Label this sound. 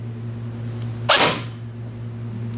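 airsoft gun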